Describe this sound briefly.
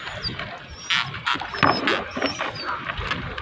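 Shallow seawater splashing and sloshing, with the crackle and clatter of a fishing net and plastic bucket being handled.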